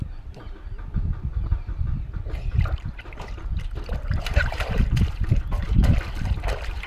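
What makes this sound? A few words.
water splashing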